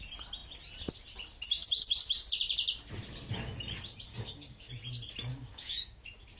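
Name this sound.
songbird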